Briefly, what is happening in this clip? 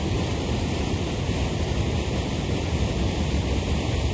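Waterfall: falling water rushing steadily, with no change in level and no separate splashes or other events.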